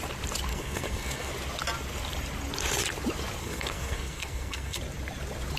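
Metal spoon clinking and scraping against a metal wok and plates, a short sharp click every second or so with one longer scrape about two and a half seconds in, over a steady low rumble.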